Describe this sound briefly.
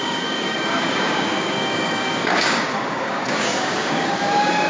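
Electric motor whine of a STILL pallet truck with a Rhino battery-exchange unit, drawing a forklift battery from the charging rack onto its platform.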